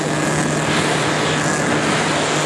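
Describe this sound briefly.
Motorboat engine running steadily at cruising speed, with a low hum under water rushing past the hull.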